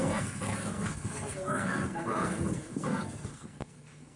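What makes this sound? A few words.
puppy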